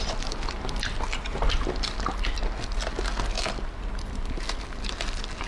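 Wet clicks and crackles as an opened durian's spiky husk segments are pried apart and the soft, sticky pods are pulled out by plastic-gloved hands, with mouth smacks from finger-licking.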